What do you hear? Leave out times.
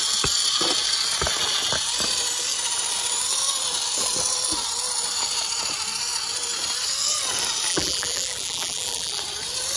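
Axial SCX24 micro RC crawler's small electric motor and gears whining, the pitch wandering as the throttle changes.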